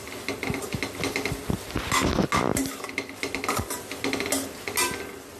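Metal spatula scraping and clacking against a non-stick kadai while stirring a tomato, chilli and garlic masala, in irregular strokes that are busiest around the middle. The masala is being sautéed until the raw smell of the ginger-garlic paste cooks off.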